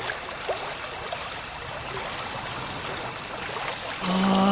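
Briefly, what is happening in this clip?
River water running steadily.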